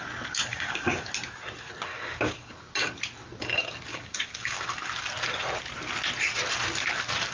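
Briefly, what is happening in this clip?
Eating sounds of sauced fried chicken: chewing and wet crackling, with many sharp clicks of chopsticks against ceramic plates.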